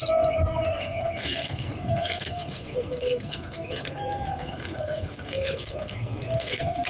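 Thin plastic covering bags faintly crinkling and rustling in scattered short bursts as they are pulled at and cut open.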